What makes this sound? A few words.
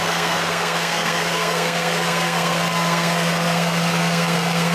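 drum pump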